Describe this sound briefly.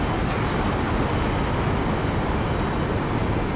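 Steady traffic noise.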